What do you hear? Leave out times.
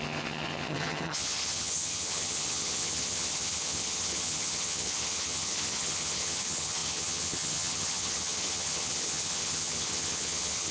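Steady rush and splash of a small waterfall falling into a rock pool.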